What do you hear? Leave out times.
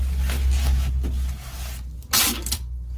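Bubble wrap crinkling as items are wrapped, with several short, sharp rips of packing tape pulled off a tape dispenser.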